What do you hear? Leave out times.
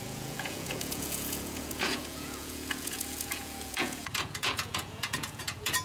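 Rice cakes sizzling on a foil-lined tray in a small electric toaster oven, with chopsticks clicking and scraping against the tray and the oven.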